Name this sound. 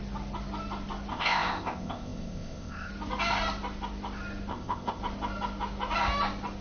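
animal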